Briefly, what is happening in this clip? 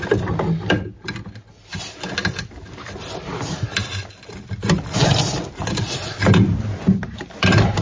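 Hand tools working a PEX-A pipe: clicking, rubbing and scraping from a manual PEX-A expansion tool being worked on a pipe end for an expansion fitting. It comes in irregular bursts with short quiet gaps and a few sharp clicks.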